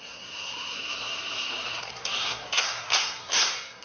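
Makita cordless impact driver driving a two-inch square-drive screw into a plywood stop block: a steady motor whine for about two seconds, then three or four short loud bursts near the end.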